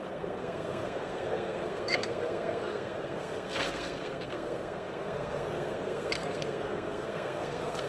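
A few scattered clinks of a cocktail shaker and glassware, several seconds apart, as the shaker is made ready before shaking, over a steady background hall noise.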